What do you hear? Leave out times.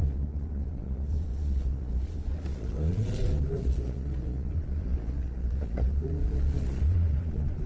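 Car driving along a road, a steady low rumble of engine and road noise.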